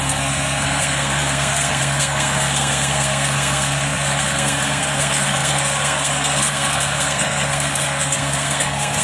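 Vietnamese-built rice combine harvester running steadily as it cuts through standing rice: its engine and working machinery give a steady low hum over dense mechanical noise.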